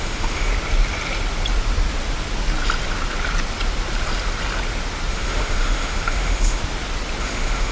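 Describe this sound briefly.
Canoe being paddled across calm water: repeated paddle strokes swishing and dripping, with a few light knocks, over a steady low rumble.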